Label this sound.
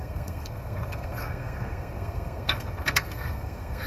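crank sprocket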